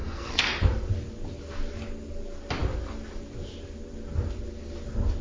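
A few dull thumps and knocks over a faint, steady hum.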